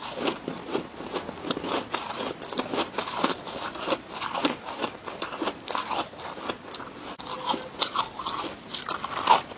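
Chewing a mouthful of powdery freezer frost: steady, irregular crunching and crackling, several small crunches a second.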